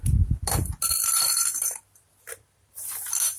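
Handling noise: a few light knocks and clicks with short rustling hiss, as hands move about a laptop on a hard floor.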